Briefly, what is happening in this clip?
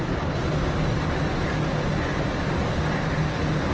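Electric passenger train running at speed on the track, heard from inside the front cab: a steady rumble and hiss with a low hum.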